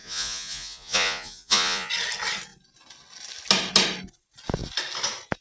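A spoon stirring and knocking against a cooking pot of nopales, with scattered clinks and scrapes of kitchenware and a few louder knocks near the end.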